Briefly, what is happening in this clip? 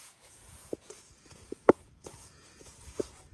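Hands mixing and kneading lavash dough in a stainless steel bowl.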